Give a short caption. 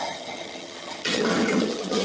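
Kitchenware being handled.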